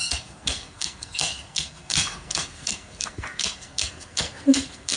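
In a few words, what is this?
paper rustling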